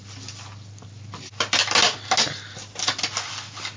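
A small cardboard product box being opened by hand: a quick run of sharp clicks and scrapes about one and a half seconds in, loudest around two seconds, then lighter taps and rustles.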